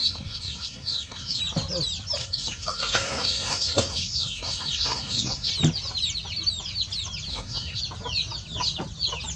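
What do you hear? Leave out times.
Many small birds chirping: a dense, unbroken stream of short, high calls. Scattered soft knocks and clicks sound underneath.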